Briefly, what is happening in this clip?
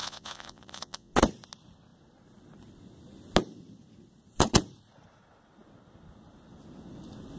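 Aerial fireworks going off.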